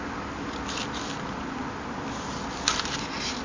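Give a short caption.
Paper page of a spiral-bound sketchbook being turned and handled by hand: a run of soft rustles and flicks.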